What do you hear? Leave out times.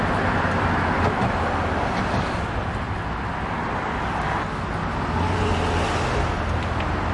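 Steady road traffic noise with a low, constant engine hum.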